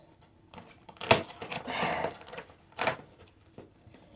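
Cardboard advent calendar door and small cardboard box being pulled open and handled: a few sharp clicks and snaps of cardboard, with a scraping rustle around the middle.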